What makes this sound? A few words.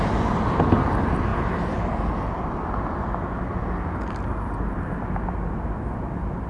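car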